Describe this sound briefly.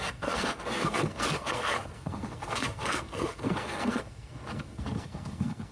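Stiff cardstock pieces handled and rubbed against each other.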